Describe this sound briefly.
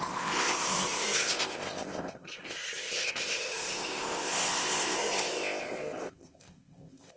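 Rally car engines at full throttle on a gravel stage, revving hard with quick gear changes, over the hiss of tyres on loose gravel.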